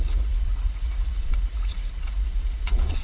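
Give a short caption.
Water lapping against a small outrigger boat as it rocks on the sea, over a steady low rumble.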